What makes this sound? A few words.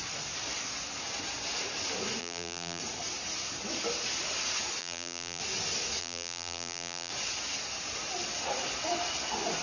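hiss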